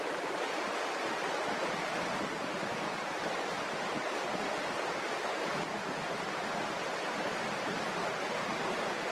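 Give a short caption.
Mountain river rushing over rocks: a steady, unbroken wash of flowing water.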